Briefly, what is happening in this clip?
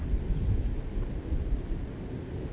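Steady low rumble of distant road traffic.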